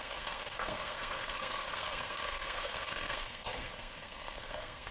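Langoustines sizzling steadily in a frying pan in soy and teriyaki sauce, with a couple of sharp clicks and scrapes of the spatula against the pan as they are turned over.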